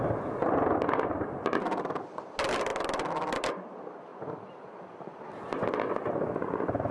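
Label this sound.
gunfire and explosions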